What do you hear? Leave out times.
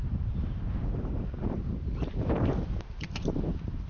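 Footsteps and rustling from walking through grass and scrub, with wind buffeting the camera microphone.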